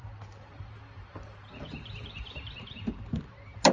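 A bird chirping a quick run of short high calls about halfway through, over a low steady hum, with a single sharp clack a little before the end.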